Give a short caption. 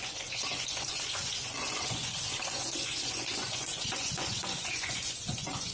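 Cornflour-coated paneer cubes sizzling in hot oil in a frying pan: a steady frying hiss full of small crackles.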